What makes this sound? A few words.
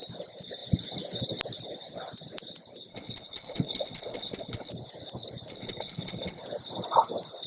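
insect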